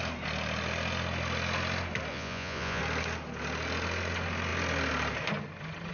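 Ford 445D skip loader tractor's diesel engine running as it pushes into a burning brush pile, its note changing about five and a half seconds in. A steady rushing crackle from the burning brush runs underneath.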